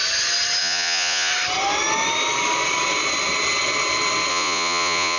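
Bolde Smart Hoover Aquaman wet-dry floor cleaner's motor running with a loud whine that rises as it spins up, then steps up to a higher, steady pitch about one and a half seconds in, over a constant rushing of air.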